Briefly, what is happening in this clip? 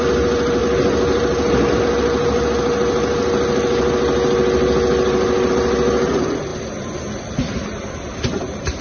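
Two-head Richpeace CNC pattern sewing machine stitching a quilted diamond pattern into leather.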